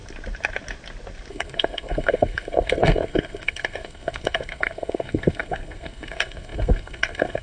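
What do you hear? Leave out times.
Underwater crackle picked up by a submerged camera: a dense, continuous scatter of small clicks and pops, with a few louder knocks.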